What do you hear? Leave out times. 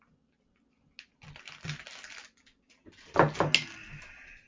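Scattered clicks and taps of a computer mouse and keyboard at a desk.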